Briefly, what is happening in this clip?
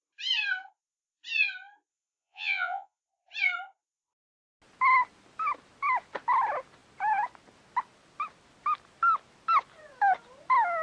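Animal calls in three runs: first a string of short squeaky calls.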